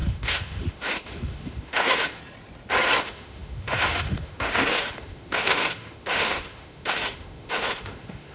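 Rake scraping through dry grass and dirt in a steady rhythm of short strokes, about one and a half a second.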